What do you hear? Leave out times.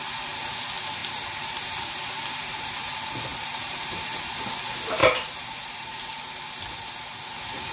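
Chopped onion and cumin seeds sizzling steadily in oil in a stainless steel saucepan on a gas hob.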